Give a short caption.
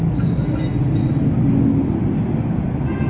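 Ravi Piaggio motorcycle engine idling steadily with a low, even rumble.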